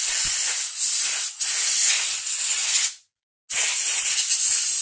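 Aerosol spray can hissing in three bursts of one to two seconds each, with short breaks between, as the phone's parts are sprayed clean.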